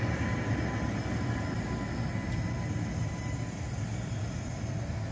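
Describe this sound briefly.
Tatra T4D tram with a trailer car passing close on the tracks: wheels rumbling on the rails with a thin high squeal.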